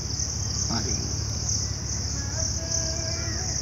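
Insects singing in a steady high-pitched chorus that holds without a break.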